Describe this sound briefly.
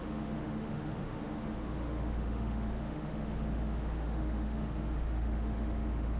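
Proton Iriz 1.6-litre four-cylinder petrol engine idling steadily, heard from outside the car as a low rumble with a steady hum.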